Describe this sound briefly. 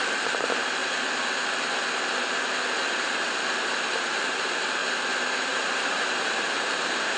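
Bagotte BG700 robot vacuum running: a steady whir of its suction fan with a constant high whine, broken by a few short sharp clicks.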